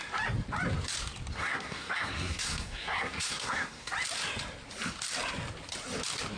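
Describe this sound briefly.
Belgian Malinois on a bite at a decoy's bite suit, with repeated irregular sharp slaps and rattles from the decoy's split-cane stick and the scuffling of the struggle, mixed with short dog vocalisations.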